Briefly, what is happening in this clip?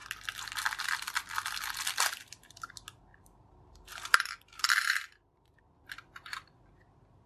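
Small plastic Bonbonribbon toy gumball candy machine being handled: short plastic clicks and clatters of small hard candies rattling inside it and dropping through the mechanism.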